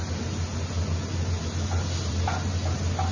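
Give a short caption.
Capsicum and corn kernels sizzling in butter in a hot frying pan.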